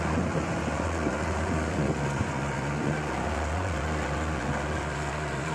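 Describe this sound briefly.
Passenger boat's outboard motor running steadily under way, a constant low hum with the rush of water and air around it.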